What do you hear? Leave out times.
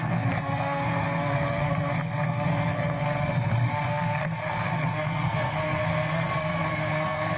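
BMW M3 race car engine heard from inside the cabin, running hard on track, its pitch climbing slowly under acceleration and dropping back now and then.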